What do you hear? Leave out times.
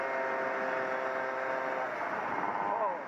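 Honda PA50II Hobbit moped's small two-stroke single-cylinder engine running at a steady speed under way.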